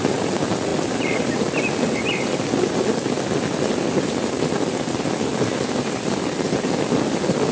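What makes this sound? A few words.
rain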